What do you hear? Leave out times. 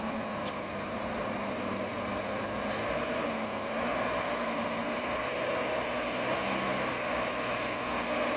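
Truck engine running steadily, growing slowly louder as it approaches.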